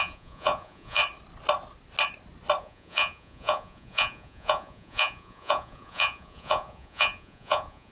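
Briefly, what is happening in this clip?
Relay in a car alarm remote-control unit clicking faintly as it pulses the turn-signal (flasher) outputs.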